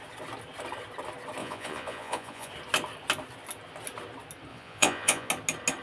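Wire whisk beating thick semolina (rava) idli batter in a steel bowl, a fast steady rattle that breaks up the lumps. Near the end comes a quick run of sharp metallic taps as the whisk knocks against the bowl.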